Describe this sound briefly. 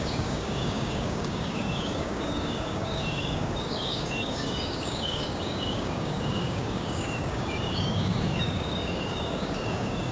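Birds chirping and twittering in short, varied phrases over a steady outdoor background hiss.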